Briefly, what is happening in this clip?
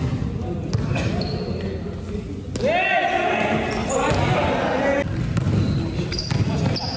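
A basketball bouncing on an indoor court floor with repeated sharp thuds during play, echoing in a large gym.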